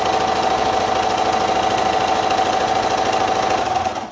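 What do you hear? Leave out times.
Sewing machine running steadily at speed, the needle stitching rapidly during free-motion quilting as the fabric is moved by hand.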